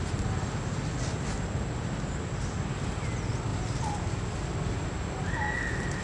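Forest ambience: a steady low background hiss and a constant high-pitched whine, with a few short chirps and small sliding calls from birds or monkeys. The loudest is a held high call about five and a half seconds in.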